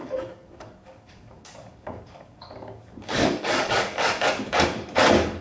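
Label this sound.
wood rubbing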